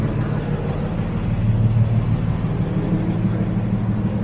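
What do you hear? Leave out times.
Street ambience.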